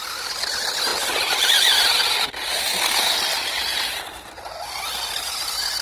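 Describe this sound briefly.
Electric radio-controlled drift car running on three lithium-ion cells, its motor whining and tyres skidding as it drives and slides.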